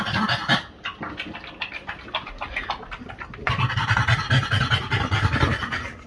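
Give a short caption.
A flat-faced (brachycephalic) dog panting hard and noisily in four long stretches with short breaks between them, its head down at a raised bowl, lapping. This is heavy panting after a walk.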